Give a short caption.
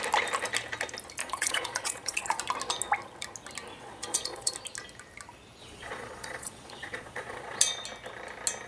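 Hot steel blade plunged into a can of quench water: a sudden loud sizzle and crackle of boiling water that slowly dies away as the blade is held and moved in the water.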